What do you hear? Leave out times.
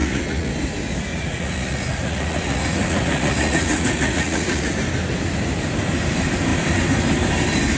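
Freight cars of a passing freight train rolling by, their steel wheels running and clattering on the rails.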